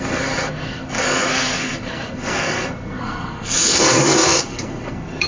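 A person slurping thick stir-fried Neoguri ramyeon noodles from a bowl: four slurps about a second apart, the last the longest and loudest.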